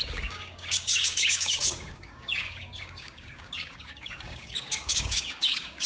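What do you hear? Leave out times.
A flock of budgerigars chattering and squawking together.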